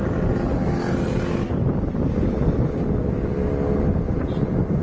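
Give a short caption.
A motor vehicle's engine running steadily, under heavy wind rumble on the microphone.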